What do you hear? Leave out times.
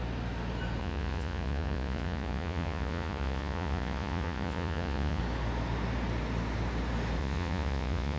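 Steady low drone of a helicopter flying over the town, blended with the hum of street traffic.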